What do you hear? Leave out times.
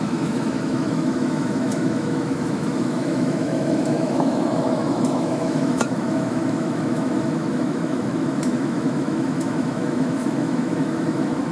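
A steady mechanical hum with scattered light clicks, as scissors snip fenugreek stems and a glass dish is handled.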